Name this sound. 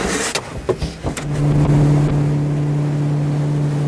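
outboard motor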